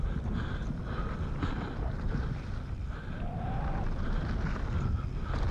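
Heavy wind rush on a handlebar-mounted camera's microphone as a mountain bike rolls fast down a dirt trail, with scattered knocks and rattles from the bike over the bumps.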